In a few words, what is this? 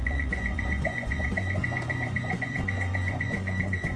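multimeter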